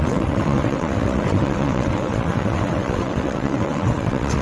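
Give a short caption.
Steady low background rumble with a few faint ticks.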